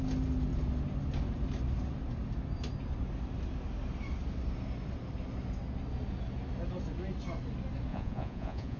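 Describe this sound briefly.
Cabin noise of a BRT bus on the move: the engine and drivetrain running over road rumble.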